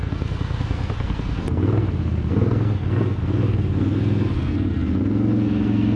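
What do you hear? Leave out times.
ATV engine running under constantly changing throttle, its pitch rising and falling as the quad picks its way over rocks and mud.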